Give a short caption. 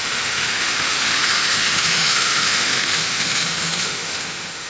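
Vintage Märklin H0 model trains running on tinplate M-track: wheels clattering over the metal rails with the AC motors whirring and humming underneath. It swells and fades as locomotives pass close by.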